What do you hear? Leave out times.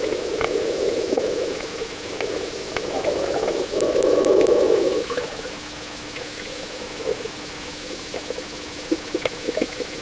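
Muffled water sloshing and bubbling picked up by a camera held underwater, with scattered small clicks and a few stronger surges of bubbles.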